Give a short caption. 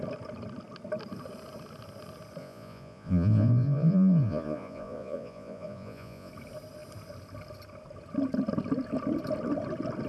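Scuba diver breathing through a regulator underwater.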